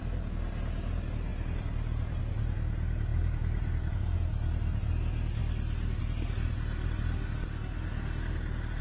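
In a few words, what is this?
motorcycle engine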